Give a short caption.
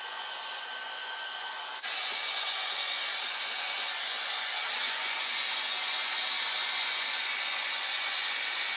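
Handheld Revlon hair dryer blowing steadily, a continuous rush of air with a faint motor whine.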